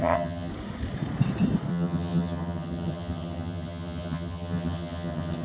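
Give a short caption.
Outdoor ambience with a low, unsteady distant rumble and a steady high hiss.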